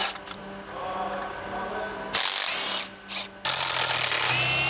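Compact cordless impact wrench running on the balance-shaft housing bolts under a Toyota 5S-FE four-cylinder: a short burst a little over halfway through, then a longer run of more than a second near the end.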